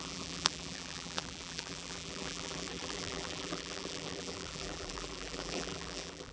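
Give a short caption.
Caul-fat-wrapped stuffed steak sizzling on a hot grill grate over an open fire, the fat spitting and crackling.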